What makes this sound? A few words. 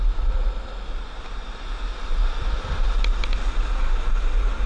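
whitewater rapid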